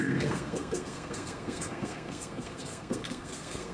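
Marker pen writing on a flip-chart pad: a run of short, quiet strokes across the paper.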